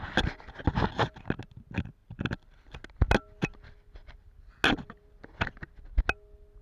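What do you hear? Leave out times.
Camera handling noise.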